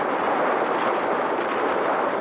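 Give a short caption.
Steady wind buffeting the microphone of a bicycle-mounted camera on a fast road descent, with a faint steady tone underneath.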